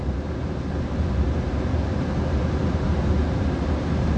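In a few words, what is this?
train horn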